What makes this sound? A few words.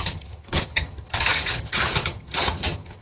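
foil wrapper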